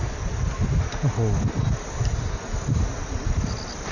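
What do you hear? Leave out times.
Insects chirring steadily at a high pitch over the open hillside.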